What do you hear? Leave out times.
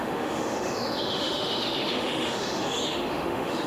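Small birds chirping and singing on and off over a steady background hiss of outdoor noise that slowly grows quieter.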